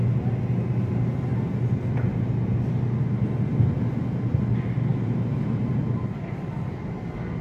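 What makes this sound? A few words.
store ambience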